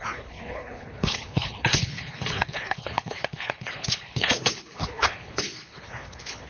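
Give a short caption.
Heavy small-arms fire: rifles shooting rapid, overlapping shots and bursts.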